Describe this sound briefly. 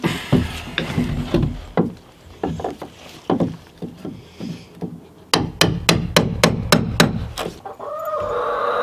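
Scattered wooden knocks and taps as plywood boards and a metal hinge are handled and fitted on a chicken-coop wall.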